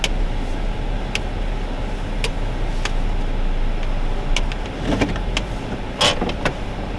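Car cabin noise as the vehicle creeps forward to park: a steady low engine hum with scattered, irregular sharp clicks.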